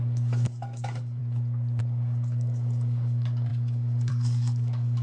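Steady low electrical hum in the recording, a constant buzzing tone, with a few faint clicks and taps in the first two seconds.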